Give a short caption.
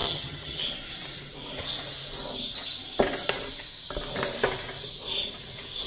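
A spoon stirring a thick jackfruit and jaggery mixture in a metal pot, with a few sharp knocks of the spoon against the pot. Crickets chirp in a steady pulsing rhythm behind it.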